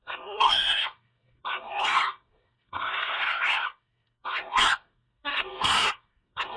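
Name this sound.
rooster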